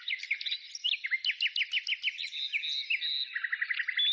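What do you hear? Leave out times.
Songbirds singing together in a dense, continuous chorus of high chirps, whistles and rapid trills.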